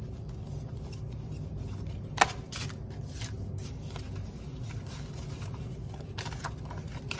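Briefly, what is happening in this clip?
Paper banknotes being handled, counted and slid into a plastic binder pocket: soft rustling and scraping.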